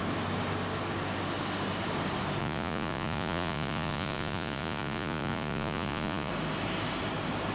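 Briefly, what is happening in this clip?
Jet aircraft noise from a Boeing 777 being pushed back by a tow tug.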